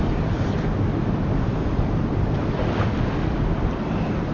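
Steady rush of mountain river water, a loud, even noise.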